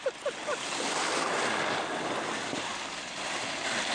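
Skis hissing and scraping over packed snow as skiers glide past close by, a broad hiss that swells from about a second in. A handful of short chirps sound in the first second, and there is a single sharp click midway.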